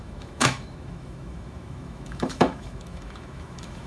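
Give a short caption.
Plastic clicks and clacks of a Sony TCM-150 handheld cassette recorder as a cassette is loaded and the door shut.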